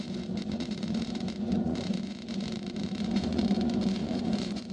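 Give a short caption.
Wire-feed (MIG) welding arc crackling steadily as a bead is laid on the plow's wheel mount, over a steady low hum.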